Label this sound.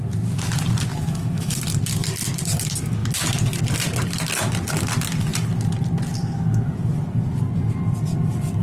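card pack wrapper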